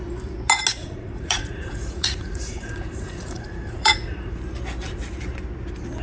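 Metal spoon clinking against a ceramic bowl of beans as it scoops and stirs: about six sharp, separate clinks, loudest about half a second in and about three and a half seconds in, over a steady low hum.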